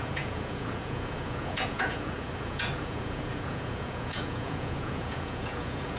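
Scattered light clicks and taps of metal as an aluminium fence and its clamps are handled and adjusted on a bandsaw table, the sharpest about four seconds in, over a steady low hum.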